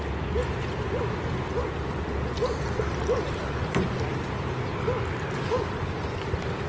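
Water lapping and gurgling around sea kayak hulls, with wind rumbling on the microphone; one sharp click about three and a half seconds in.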